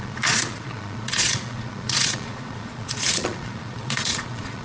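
Chef's knife slicing shallots on a plastic cutting board: about five short cuts, roughly one a second, each ending in a knock of the blade on the board, the sharpest about half a second in.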